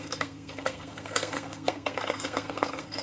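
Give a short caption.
A pointed steel tool scraping and clicking on a brass clock plate over a steady low hum.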